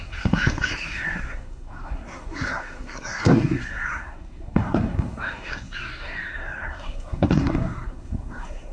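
Fireworks finale: sharp bangs of aerial shells bursting, four or five in all, the loudest about three and four and a half seconds in. Between and over them, children shriek and squeal in long falling-pitch cries.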